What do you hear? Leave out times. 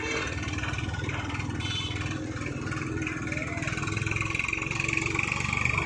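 Night road traffic.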